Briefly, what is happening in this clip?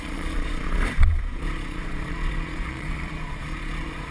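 Yamaha WR450F dirt bike's single-cylinder four-stroke engine running under way, its note rising and falling with the throttle.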